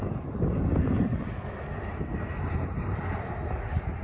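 Embraer 175 twin-engine regional jet on low final approach, its turbofan engines running with a steady rushing rumble and a faint thin whine, easing off gradually as it descends to the runway.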